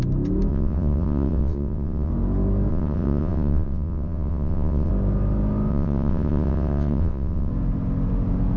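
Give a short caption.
2024 Mercedes-AMG GLS 63's 4.0-litre twin-turbo V8 accelerating, heard from inside the cabin. The engine pitch climbs through the gears of its nine-speed automatic.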